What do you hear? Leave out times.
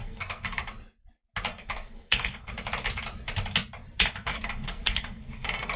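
Fast typing on a custom mechanical keyboard, a YMDK Wings in Arisu layout with Akko Jelly Black linear switches and Akko Neon keycaps: a rapid, continuous stream of keystroke clacks, broken by a few brief pauses.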